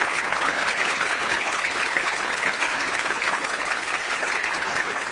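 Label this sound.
applause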